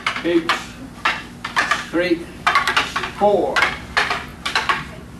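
Wooden bokken practice swords clacking together as several pairs trade cuts and blocks: a quick, irregular run of sharp wooden knocks, some in close bunches, stopping about a second before the end.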